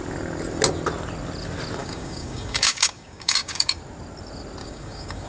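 Metal clicks of a semi-automatic pistol being handled by hand as its slide is worked: one click about half a second in, then a quick run of sharp clacks around two and a half to three and a half seconds in.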